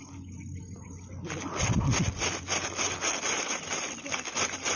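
Insects chirping in a steady high drone. About one and a half seconds in, a rapid, irregular run of rustling and scraping noises starts, with a short low thump-like sound near two seconds.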